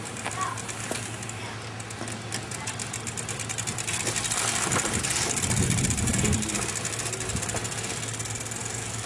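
Bicycle being ridden along an asphalt street, faintly heard over a low steady hum, with a louder low rumble a little past halfway.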